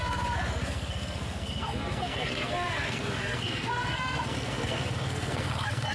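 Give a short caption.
Motorcycle engine idling close by, a steady low rumble, with the voices of people in the street over it.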